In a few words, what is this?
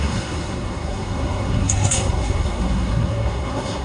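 lathe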